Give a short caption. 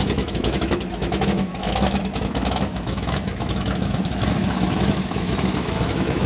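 Engines of a slow procession of hot rods and classic cars running at low revs as they roll past, a steady rumble throughout.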